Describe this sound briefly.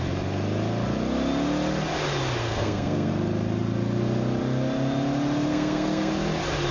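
1960 Porsche 356 B's air-cooled flat-four engine accelerating up through the gears.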